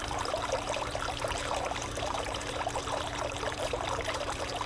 Funkhaus Nalepastr., Berlin - fountain
fountain at Funkhaus Nalepastr.
(SD702 Audio Technica BP4025)